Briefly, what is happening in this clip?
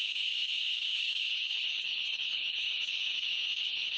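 Gorenoise (harsh noise) track: a loud, steady, high-pitched hissing drone that stays unchanged, shrill like an alarm.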